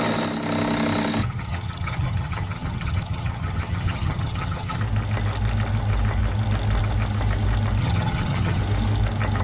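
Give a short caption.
A few faint handling clicks.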